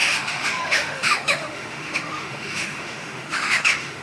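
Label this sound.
bird flock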